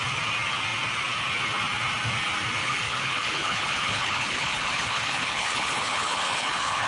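HO scale model train running on the layout's track, a steady motor whir with wheel and rail noise that grows gradually louder as it nears, loudest near the end.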